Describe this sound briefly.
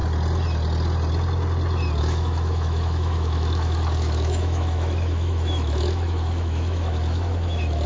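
Heavy diesel engine of earthmoving machinery running steadily with a deep low hum.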